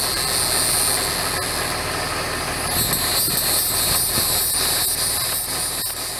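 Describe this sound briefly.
Insects chirping in quick, high-pitched pulses over steady background noise.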